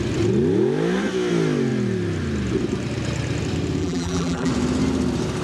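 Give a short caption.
Audi R8 Spyder's engine revved hard again and again at low road speed, each rev rising in pitch and falling back.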